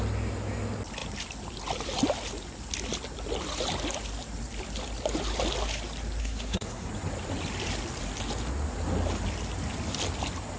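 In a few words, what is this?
electric outboard motor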